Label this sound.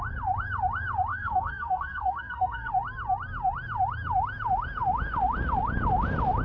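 police siren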